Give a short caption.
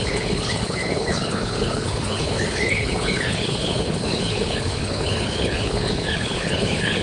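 Jungle-style ambience: many short bird chirps and calls, including runs of quick repeated pips, over a steady high insect whine and constant low background noise.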